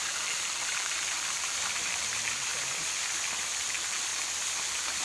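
Fish frying in hot oil in a wok over a wood fire: a steady sizzle with fine crackling.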